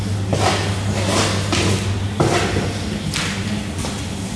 La Friche - Spatioport / Tentative - Simka1
Simka1 : Projet Ampful
Rheims, France, 20 December, 18:14